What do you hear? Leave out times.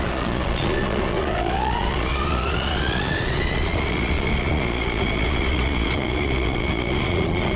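Enshu Railway electric train pulling away.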